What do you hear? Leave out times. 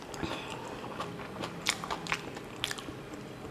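A person chewing food close to the microphone, with irregular soft wet smacks and clicks of the mouth.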